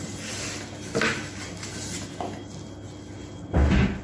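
Handling noise from a plastic Commodore 1530 Datassette and its foam packing: a sharp click about a second in, then a louder, duller thump near the end as a foam end-piece is pulled off the unit.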